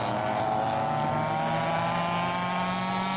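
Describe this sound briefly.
Several vintage rear-engine racing karts' small two-stroke engines running at once as the pack races past.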